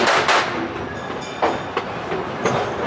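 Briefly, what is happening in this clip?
Train's open passenger car rolling along the track.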